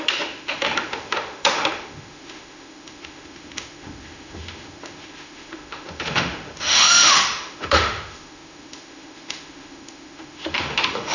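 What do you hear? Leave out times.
Cordless drill-driver driving screws into a 3D-printed plastic part.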